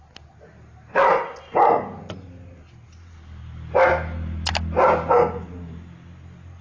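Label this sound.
dog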